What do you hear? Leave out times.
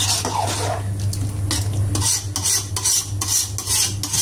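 Metal ladle scraping and clinking against a metal pot as a thick curd-and-masala chicken curry is stirred fast, mixed quickly so the curd doesn't split. A steady low hum runs underneath.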